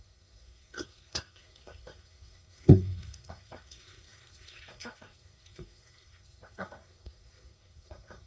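Glass bottle and drinking glasses handled on a cloth-covered table: scattered light taps and clinks, with one heavy thump about two and a half seconds in as the bottle is set down.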